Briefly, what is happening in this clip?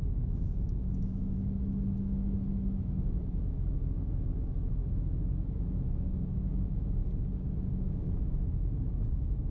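Car driving: a steady low rumble of engine and road noise, with a low engine hum that comes and goes.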